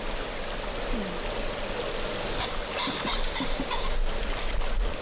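Outdoor river sound: wind rumbling on the microphone over water swishing around a canoe paddle as it is drawn and then lifted, with a few short animal calls about three to four seconds in.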